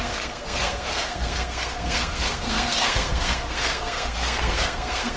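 Rapid back-and-forth rubbing strokes by hand on a hard surface, about three a second, keeping an even pace throughout.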